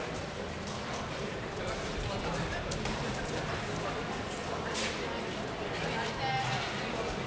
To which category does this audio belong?
Soundscapes > Urban